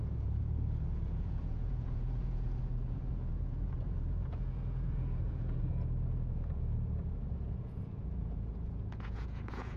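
Car engine running and tyres on a wet road, heard from inside the cabin while driving slowly, a steady low hum with road noise. A quick run of crackling clicks comes in near the end.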